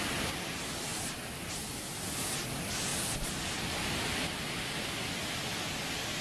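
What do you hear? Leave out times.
Waterfall rushing steadily into a rocky pool, an even hiss spread across all pitches.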